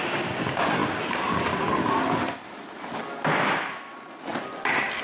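Stunt scooter knocking and banging on a wooden pallet box. Rolling noise for the first couple of seconds with a sharp knock early on, then one loud bang about three and a half seconds in and another knock near the end.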